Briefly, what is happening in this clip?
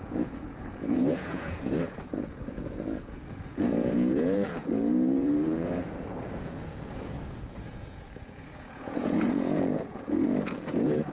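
KTM 300 EXC TPI two-stroke enduro bike engine revving up and falling back in repeated short bursts as the throttle is worked over the obstacles.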